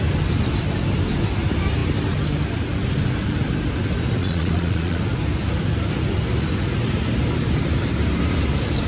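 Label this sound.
road traffic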